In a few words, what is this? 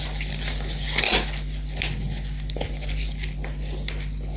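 plastic bag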